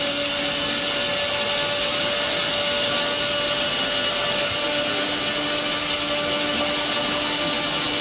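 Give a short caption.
Countertop blender running, grinding tea leaves into sesame oil to make a tea oil.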